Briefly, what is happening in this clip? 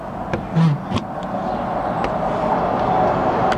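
A car passing on the street.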